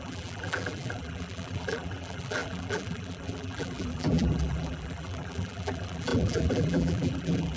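Scattered light metallic clicks and knocks of an outer wheel bearing being handled and pushed into a truck's rear wheel hub. There is a louder knock about three and a half seconds in, a run of small knocks a little later, and another sharp one near the end.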